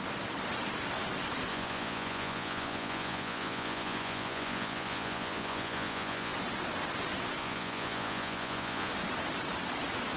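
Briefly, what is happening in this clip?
Shallow stream water rushing steadily over a rock slab, a constant even rush that does not change.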